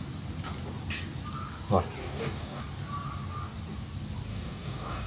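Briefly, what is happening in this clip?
Insects shrilling in the surrounding vegetation: a steady, unbroken high-pitched drone made of two even tones.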